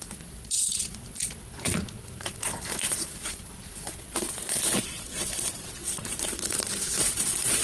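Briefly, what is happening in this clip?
Clear plastic shrink wrap being torn and peeled off a cardboard box by hand.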